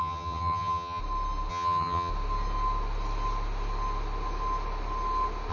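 Steady mechanical hum: a low rumble with a constant high whine held at one pitch.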